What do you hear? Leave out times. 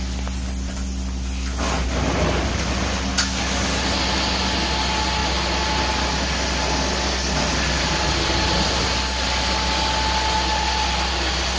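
Carpet hot-water extraction (steam cleaning) tool running over carpet: a steady rushing hiss of vacuum suction through the tool and hose.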